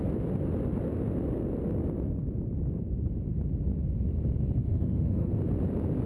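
Wind buffeting a GoPro's microphone in paragliding flight: a loud, steady, low rush of airflow noise, its hiss thinning briefly in the middle.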